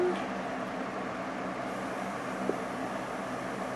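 Steady noise of an electric fan running, with one faint click near the middle.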